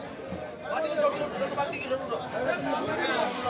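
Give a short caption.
Many people talking at once, a steady crowd chatter of overlapping voices.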